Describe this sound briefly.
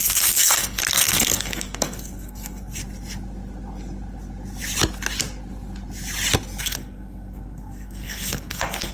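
A foil trading-card booster pack being torn open and crinkled in the hands.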